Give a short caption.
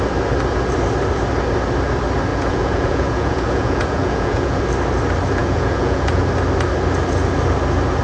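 Steady engine drone and road noise inside a moving tractor-trailer's cab, with a faint steady hum running through it.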